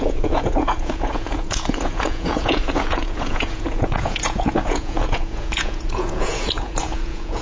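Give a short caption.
Close-up eating sounds: biting into and chewing soft, sauce-dipped meat-filled dumplings, with many small wet mouth clicks and smacks.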